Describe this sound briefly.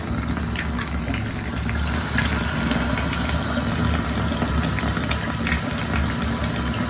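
Tap water running steadily into a bathtub and flowing down the open drain, with the stopper out after the clog was cleared.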